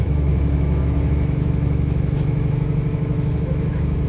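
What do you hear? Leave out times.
City bus engine running steadily, heard from on board.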